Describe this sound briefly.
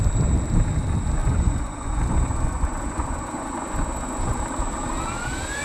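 Low rumbling noise with a faint steady whine through most of the clip.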